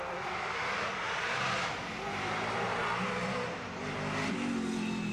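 Chevrolet V8 of a Firenza Can Am rally car with a side-exit exhaust, running loud on the approach and getting louder as it nears. Its pitch dips and climbs again over the last two seconds as it is driven hard along the stage.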